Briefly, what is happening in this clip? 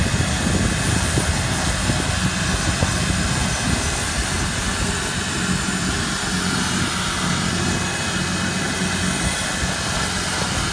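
Compact electric pressure washer running steadily: its motor-driven pump hums under the hiss of the water jet.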